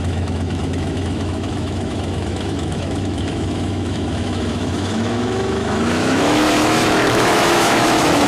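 Drag-race car engines idle at the start line with a steady low rumble. About five and a half seconds in, two cars launch side by side at full throttle and the sound jumps to a loud roar whose pitch climbs as they accelerate away.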